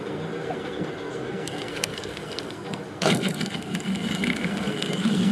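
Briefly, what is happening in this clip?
A small machine running steadily with a low hum.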